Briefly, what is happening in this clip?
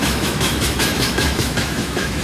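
Freight train of rail tank cars passing close by, wheels running with a continuous clickety-clack over the rail joints.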